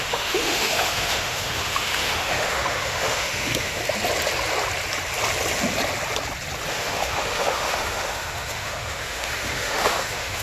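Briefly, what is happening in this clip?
Small waves lapping on a rocky lake shore: a steady wash of water with a few brief louder splashes.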